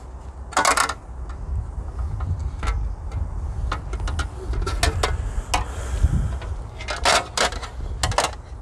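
Armour of 14-gauge (2 mm) steel being handled: several separate metallic clinks and clanks as the breastplate and its fittings knock together and are set down, one near the start ringing briefly.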